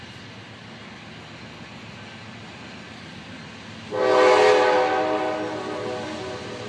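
Air horn of a Norfolk Southern wide-cab GE diesel locomotive sounding for the grade crossing: a loud chord of several tones that starts suddenly about three and a half seconds in and eases off slowly, over a low steady rumble.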